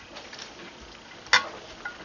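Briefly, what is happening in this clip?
Kitchen knife chopping carrots on a marble cutting board: sharp clacks of the blade striking the stone, coming in irregular bunches.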